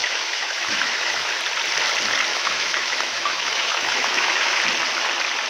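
Fish pieces deep-frying in hot ghee in a large pot: a steady, dense sizzle full of small crackles.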